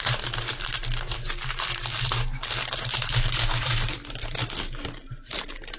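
Plastic and foil crinkling as a stack of Panini Prizm trading cards and their sleeves and wrapper are handled. It is a dense crackle for about five seconds, then a few scattered clicks.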